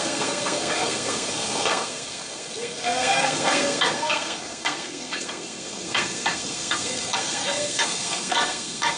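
Two steel blades clattering and scraping on a flat iron griddle as offal is chopped for kata-kat, the rapid blade-on-griddle clatter the dish is named after, over a steady sizzle of meat frying in butter. The sharp strikes come thickest in the second half.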